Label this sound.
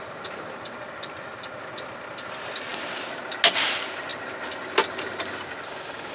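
vehicle horn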